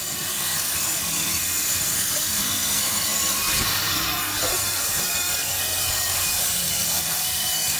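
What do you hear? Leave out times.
iRobot Roomba 960 robot vacuum cleaning a tiled floor: its suction fan and brushes run with a steady hiss over an uneven low rumble as it drives.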